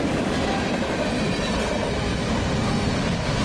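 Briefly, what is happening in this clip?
Freight train cars rolling past close by.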